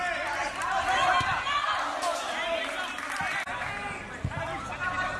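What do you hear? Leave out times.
Several voices calling out and talking over one another during a soccer match: players on the pitch and people around it.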